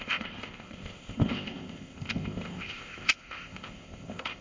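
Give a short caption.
Handling and movement noise from a camera carried by a rider on a moving horse.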